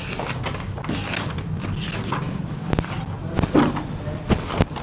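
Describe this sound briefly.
Irregular sharp clicks and knocks, a few of them loud, with faint indistinct voices in a small room.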